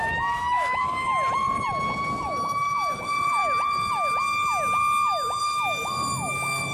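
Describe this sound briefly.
Sirens of a 1994 Pierce Lance pumper-tanker fire engine responding to a call.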